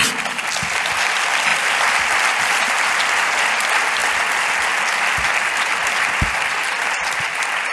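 Audience applauding steadily, with a sharp, loud burst as it breaks out just after the start.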